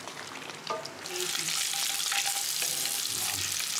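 Food frying in hot oil in a pan, a steady sizzle that gets louder a little over a second in.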